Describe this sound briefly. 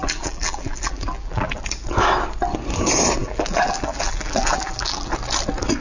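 Close-miked wet squishing and crackling of a long sausage being pulled and torn apart with plastic-gloved hands, a dense run of small sticky clicks.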